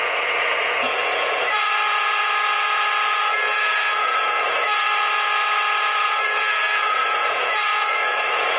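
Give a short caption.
Lionel RailSounds II diesel sound through a Williams E7 O-gauge locomotive's speaker: engine sound.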